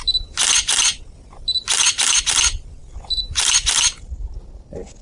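Camera shutter firing three times. Each shot is a short high beep followed by a quick double or triple shutter click.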